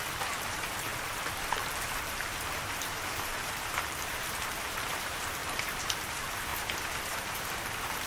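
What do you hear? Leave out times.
Steady rain, an even hiss of falling water with many single drops heard as sharp little ticks.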